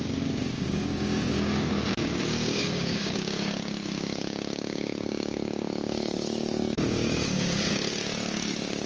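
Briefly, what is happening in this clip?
Several racing riding lawn mowers running hard together, their small engines rising and falling in pitch as they speed up, pass and slow for the turns.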